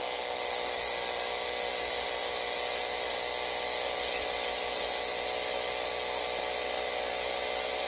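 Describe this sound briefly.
Corded hammer drill boring a masonry bit into a poured concrete foundation wall to make anchor holes. It starts with a few short trigger bursts.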